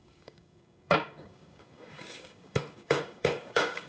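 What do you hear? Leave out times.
Thermomix stainless-steel mixing bowl being knocked to shake out grated Parmesan: a single knock, a short scraping rustle.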